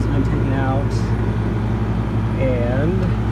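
Gutted window air conditioner running as a homemade glycol chiller, a steady low hum from its compressor and fan while it cools the water in the cooler.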